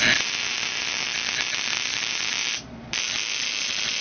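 Relay-buzzer ignition coil driver running, its relay chattering as it pulses an ignition coil that fires high-voltage sparks across a spark gap: a continuous harsh, hissing buzz. It cuts out briefly about three seconds in, then starts again.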